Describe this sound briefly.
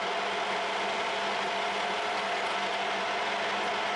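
Metal lathe running steadily, its four-jaw chuck spinning, while a spot drill in the tailstock drill chuck cuts a starting hole in the centre of the metal plate. It is a constant machine hum with a few steady tones.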